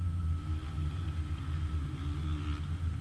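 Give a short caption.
Steady low rumble, with a fainter drone wavering up and down in pitch over it.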